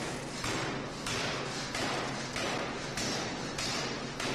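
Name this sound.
forging hammer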